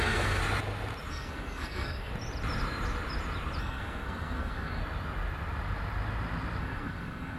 haan, brücke flurstrasse, zugverkehr
zugausfahrt, nachmittags
- soundmap nrw
project: social ambiences/ listen to the people - in & outdoor nearfield recordings
brücke flurstrasse an der bahnlinie